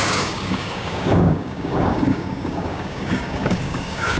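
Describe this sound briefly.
Severe-thunderstorm wind rushing and buffeting the camera's microphone, a loud steady roar broken by irregular low thumps.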